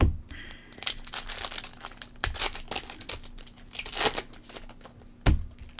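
Foil and plastic trading-card pack wrappers being crinkled and torn open by hand, with several sharp crackles as the wrappers rip.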